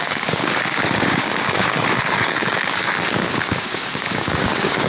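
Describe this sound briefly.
Waterfall spray and falling water making a loud, dense, steady rush, with many water drops striking the phone's microphone as sharp ticks.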